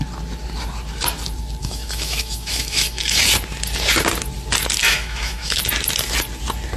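A single sharp click a little under one and a half seconds in, then soft, irregular rustling and scraping.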